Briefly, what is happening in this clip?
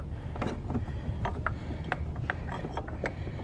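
Irregular metal clinks and knocks as a metal engine-mount bracket is fitted by hand over the passenger-side engine mount.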